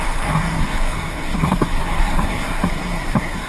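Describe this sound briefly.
A board sliding over packed, tracked-up snow: a steady scraping hiss with irregular knocks and clatters, and some wind on the microphone.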